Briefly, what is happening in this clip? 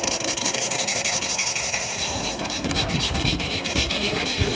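Crankshaft-production machinery running in a factory: a steady mechanical noise with stretches of fast, even, rhythmic rattling.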